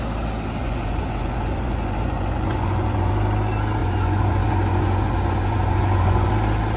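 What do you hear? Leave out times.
Diesel engines of a JCB 3DX backhoe loader and a Mahindra 295 DI Turbo tractor running steadily.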